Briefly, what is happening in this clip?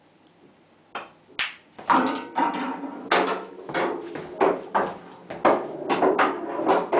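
Pool balls knocking and clattering on a pub-style pool table.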